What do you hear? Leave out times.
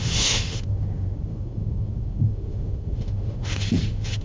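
Cloth rustling as fabric and a blouse are handled and smoothed out.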